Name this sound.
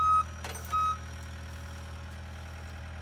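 skid steer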